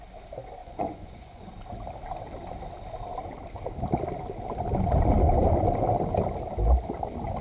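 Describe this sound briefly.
Muffled water noise heard through an underwater camera held just below the sea surface.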